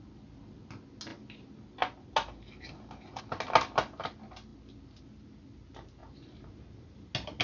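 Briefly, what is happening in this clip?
Small screwdriver working the screws of a laptop's plastic bottom case as they are taken out: scattered, irregular small clicks and taps, some in quick clusters.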